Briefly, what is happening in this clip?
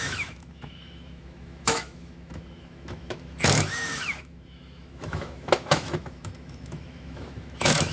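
Milwaukee impact wrench in short bursts, each with a rising and falling whine, spinning the large bolts out of old brake calipers. There are about eight bursts, with small metal clicks of parts being handled between them.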